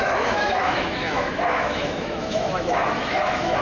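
A dog yipping and whining a few times, with people talking in the background.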